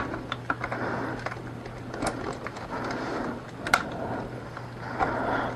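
Handling noise as a plastic wireless flash trigger receiver is fitted and snugged down inside a softbox: scattered sharp plastic clicks and knocks over rustling, with a steady low hum underneath.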